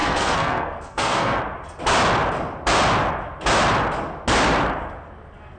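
Gunshots echoing in an indoor shooting range: a steady string of about six loud shots, roughly one every second, each ringing on in the hall, stopping about five seconds in.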